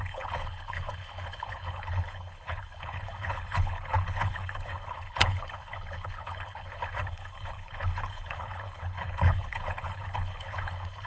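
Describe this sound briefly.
Sea water lapping and gurgling against a kayak-mounted action camera sitting at the waterline.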